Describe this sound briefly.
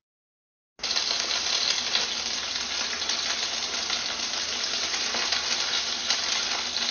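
Garlic and chilli pepper frying in hot olive oil in a pan.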